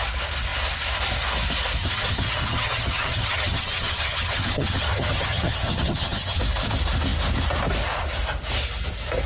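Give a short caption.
Fine Scotch-Brite pad rubbed back and forth over an aluminium rudder skin.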